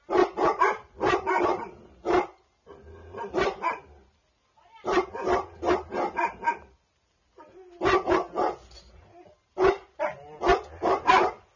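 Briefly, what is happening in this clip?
Bhotia dog (Himalayan sheepdog) guard barking.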